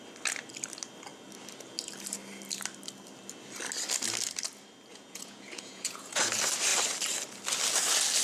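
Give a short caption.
A person biting into and chewing crunchy hard-shell tacos, with a crisp crunch at many separate bites.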